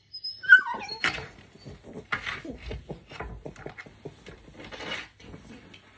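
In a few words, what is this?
puppy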